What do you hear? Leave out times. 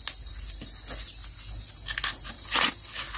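Steady high-pitched insect chorus, with irregular sharp snaps and rustles over it.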